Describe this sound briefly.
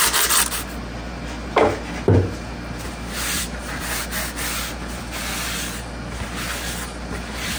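Sandpaper rasping back and forth over a body-filler-coated cardboard panel.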